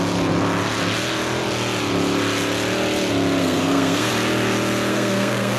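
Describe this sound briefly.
Mini puller tractors' turbocharged racing engines at full throttle dragging a pulling sled.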